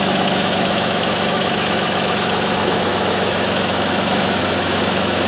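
2006 Honda Odyssey's 3.5-litre V6 idling steadily, run to circulate coolant and burp air out of the cooling system after a thermostat replacement.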